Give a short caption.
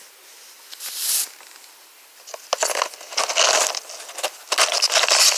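A spoon clicks a few times in a jar of dry kudzu starch chunks.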